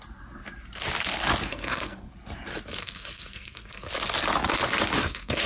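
Clear plastic sleeves of 12-by-12 sticker sheets crinkling as they are flipped over one after another on a ring, in several rustling bursts, the loudest near the end.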